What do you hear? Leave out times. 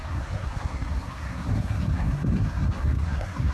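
Shallow river water flowing over stones with a steady rushing.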